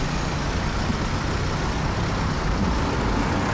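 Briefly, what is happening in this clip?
Road traffic: a line of cars moving slowly past close by, their engines giving a steady low hum under the tyre noise.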